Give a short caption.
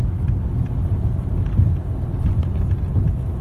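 Steady low rumble of road and engine noise inside a car cruising at expressway speed.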